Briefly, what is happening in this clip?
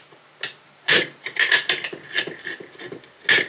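Cast-iron parts of an antique food chopper being fitted together by hand: scattered metallic clicks, clinks and light taps of the linkage and a screwdriver.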